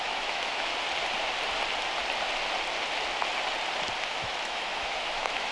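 A steady, even hiss like falling rain, with faint scattered ticks.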